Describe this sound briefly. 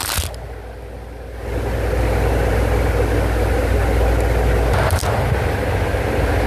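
Steady low background hum.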